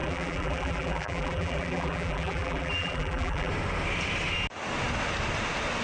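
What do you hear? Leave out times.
Steady factory machinery noise.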